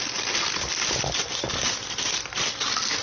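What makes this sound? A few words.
plastic packaging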